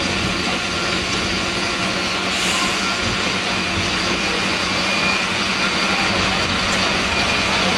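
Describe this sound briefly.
Heavy emergency vehicle's engine running steadily at a constant low pitch, with a hum and hiss.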